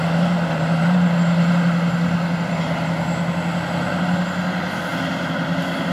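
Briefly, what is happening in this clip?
Heavy diesel engine of a rubber-tracked tractor pulling two tandem earth scrapers.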